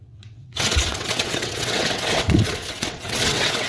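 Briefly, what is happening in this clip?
Aluminium foil wrapping crinkling as it is pulled off and handled around a large hollow chocolate egg, in several bursts with short pauses, mixed with a few knocks of the egg being set down and handled.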